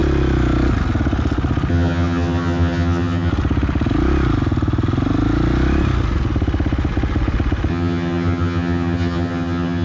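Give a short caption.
KTM XCF350 four-stroke single-cylinder dirt bike engine, heard close up from the bike itself while trail riding, its revs rising and falling over and over as the throttle opens and closes.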